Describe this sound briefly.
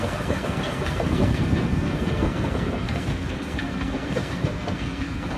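Two steam locomotives, L&Y No 752 and No 2890 Douglas, double-heading a passenger train.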